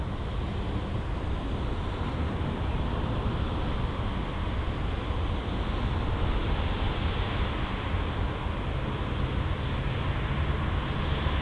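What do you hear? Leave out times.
Boeing 747's four jet engines running on the runway.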